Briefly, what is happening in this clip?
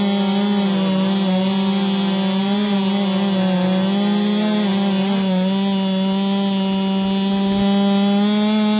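Stihl MS500i fuel-injected two-stroke chainsaw at full throttle cutting through a hardwood log.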